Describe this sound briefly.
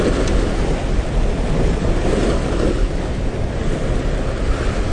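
Surf washing and breaking against the stone blocks of a rock jetty, with wind buffeting the microphone.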